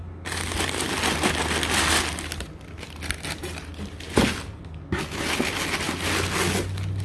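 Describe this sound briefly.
Tissue paper rustling and crinkling in repeated bursts as it is unfolded by hand.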